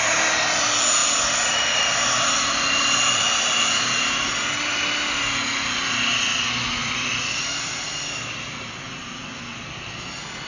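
Corded electric car polisher running steadily, a whirring hum with a faint whine that drifts slightly in pitch. It grows quieter about nine seconds in.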